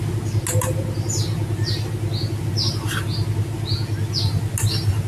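A small bird chirping: a run of short, high, falling chirps about twice a second over a faint steady low hum. Two sharp clicks, one under a second in and one near the end.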